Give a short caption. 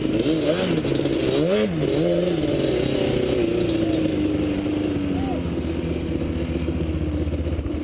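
Sport quad's engine heard from on board while riding on sand.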